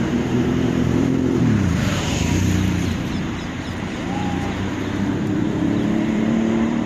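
Motor vehicle engines passing on a street. One engine's pitch falls about two seconds in as it goes by, and another comes up from about five seconds in and runs at a steady pitch.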